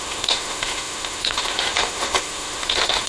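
Computer keyboard typing: quiet, irregular keystrokes clicking singly and in small clusters.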